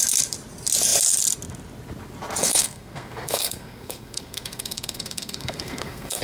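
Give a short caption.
Metal tape measure rattling and scraping in short bursts as a ferret tugs at its blade on carpet, with scattered light clicks between.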